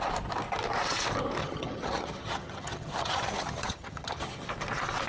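Paper rustling with scattered light taps and clicks as the pages and tucked-in cards of a handmade paper journal are handled and turned.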